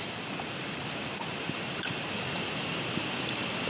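A few faint, scattered clicks of a computer keyboard being typed on, with one louder key press about two seconds in and two quick ones near the end.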